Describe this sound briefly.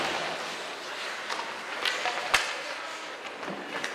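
Ice hockey play: skate blades scraping and hissing on the ice.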